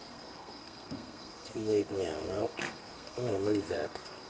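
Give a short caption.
Crickets chirping steadily in a high, even trill.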